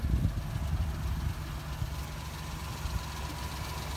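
1992 Suzuki Carry kei truck's 657 cc F6A three-cylinder engine idling steadily.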